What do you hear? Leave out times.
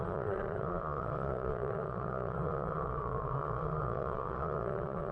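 Multirotor drone's electric motors and propellers whining steadily, with several pitches that waver slowly up and down as the motors adjust speed.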